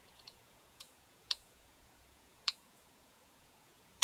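Small, sharp clicks from the internal parts of an opened Samsung Galaxy Tab 3 being pried and handled: a few faint ticks, then several louder clicks, the loudest near the end.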